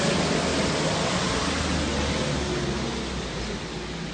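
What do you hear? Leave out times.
A road vehicle passing by.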